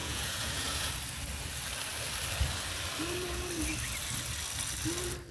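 Water pouring from a watering can and spattering onto potted plants and soil: a steady hiss that stops suddenly about five and a half seconds in.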